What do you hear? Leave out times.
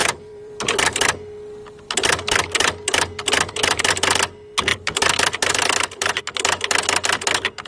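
Electric typewriter being typed on in runs of rapid keystrokes with short pauses between them, over a low steady hum.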